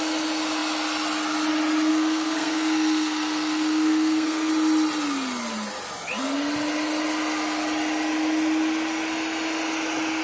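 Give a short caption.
Drill motor driving the Power Krawl stair climber's chain-driven gearbox and tracks: a steady motor whine with gear and chain noise.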